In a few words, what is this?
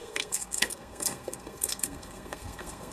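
socket set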